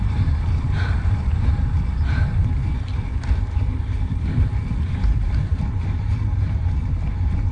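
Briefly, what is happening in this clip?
Wind rushing over the microphone of a camera on a moving bicycle, giving a steady low rumble.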